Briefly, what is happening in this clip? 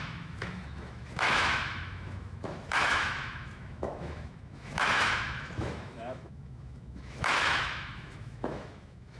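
A baseball bat hitting balls over and over.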